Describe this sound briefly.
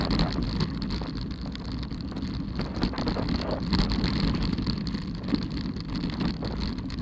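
Mountain bike riding fast down a rough dirt and stone trail: tyres rolling and crunching over loose ground, with constant rattling and frequent knocks as the bike hits bumps.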